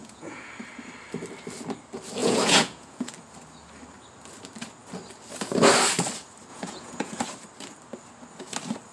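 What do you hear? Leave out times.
Cardboard box being opened and handled.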